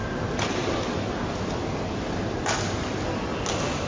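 Badminton racket strings hitting a shuttlecock: three sharp cracks, the last two about a second apart, over the steady background of a large hall.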